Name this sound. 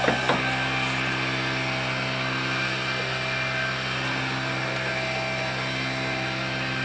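plastic panel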